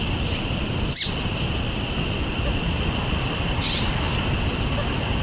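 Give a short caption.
Small songbirds giving short, high chirps again and again over a steady high hiss and a constant low background rumble.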